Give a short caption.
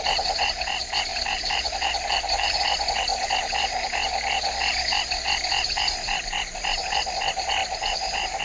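Night chorus of many frogs calling without pause: fast, repeating calls at several pitches, from a low band up to high, shrill ones.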